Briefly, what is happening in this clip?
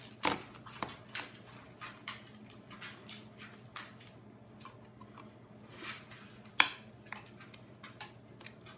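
Screwdriver and box-cutter blade prying the plastic case of an Amazon Kindle apart at its glued seam: a run of small clicks, scrapes and plastic snaps.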